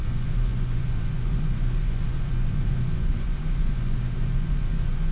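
Steady low background hum in a room, with a faint steady whine above it. No clear clicks or knocks stand out.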